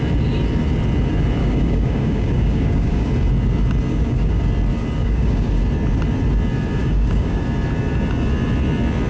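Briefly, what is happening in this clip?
Airbus A321 jet engines at takeoff thrust, heard from inside the cabin over the wing: a loud, steady rumble with a high whine from the engines.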